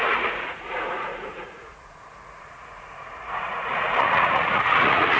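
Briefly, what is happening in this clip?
Jet noise of a Panavia Tornado flying low, its twin Turbo-Union RB199 turbofans.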